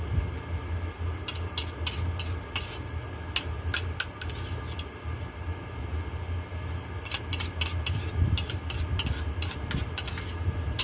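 A spoon clinking and scraping against a bowl in several short runs of quick clicks, over a steady low hum.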